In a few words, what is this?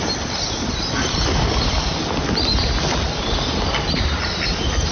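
insects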